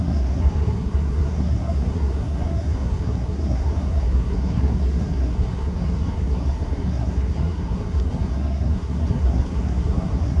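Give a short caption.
Steady cabin noise of a Bombardier CRJ-700 taxiing: its rear-mounted GE CF34 turbofans running at idle, heard from inside the cabin as a low rumble with a steady hum of several tones and no change in pitch.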